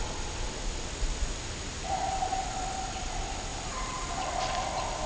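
Hunting hounds baying on a fox's trail: long drawn-out bays starting about two seconds in and again near the end, over a steady high drone of insects.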